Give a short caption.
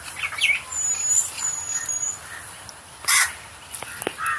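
Crows cawing again and again, mixed with many sharp clicks and a few short high bird chirps over a steady faint high hiss.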